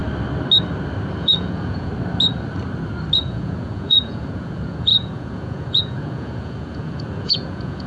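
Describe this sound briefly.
White-headed munia (emprit kaji) calling and singing.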